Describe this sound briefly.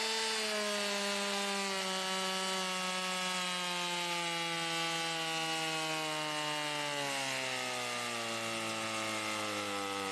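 Husqvarna 550 XP Mark II two-stroke chainsaw engine idling.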